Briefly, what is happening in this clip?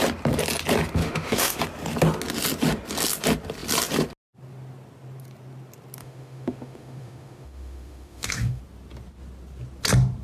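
Thick green fluffy slime squeezed and kneaded by hand, giving a dense, steady run of crackling and popping as air pockets burst.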